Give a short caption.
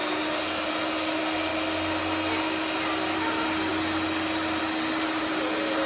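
Electric hand mixer on its bowl stand running steadily at one speed, a constant motor whine as its beaters mix pandesal dough.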